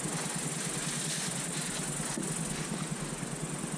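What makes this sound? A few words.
fork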